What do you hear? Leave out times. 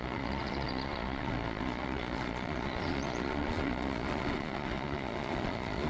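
A class 232 "Ludmiła" diesel locomotive's Kolomna V16 engine rumbling as it approaches with a freight train of tank wagons.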